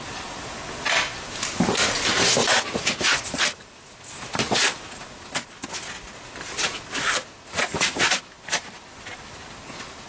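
Measuring and marking tools being handled against a steel bar: a rattling rush that stops abruptly, like a tape measure blade retracting, then scattered sharp clicks and short scrapes as a steel rule is set down and moved along the steel.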